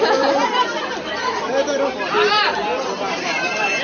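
Several people talking over one another: lively overlapping chatter.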